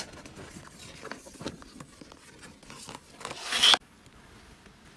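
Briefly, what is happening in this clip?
Paper cards and envelopes handled and slid in and out of a plastic storage box: light taps, clicks and rustles.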